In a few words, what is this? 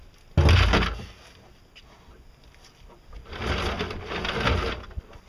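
plastic pipes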